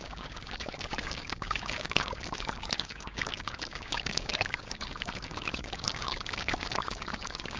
Balanced contact mic immersed in the outflow of Lake Pupuke, among the lava fields